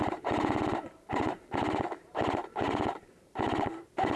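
Airsoft electric gun firing full-auto in short bursts, about eight bursts of rapid clicking shots at roughly twenty a second, each lasting about half a second.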